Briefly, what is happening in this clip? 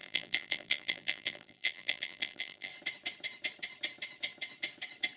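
Stuart Models 5A single-cylinder model steam engine running steadily on compressed air, its exhaust giving a quick, even rhythm of hissing beats, with a few brief breaks.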